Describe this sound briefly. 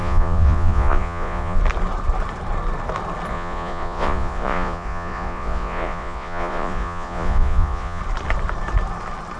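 Wired Cruiser e-bike ridden over a rutted dirt trail: a steady whine from its electric motor over an uneven low rumble, with knocks and rattles as the tyres and frame jolt over bumps.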